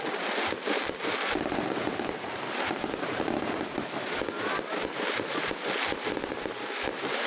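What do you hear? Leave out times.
Fireworks display going off without pause.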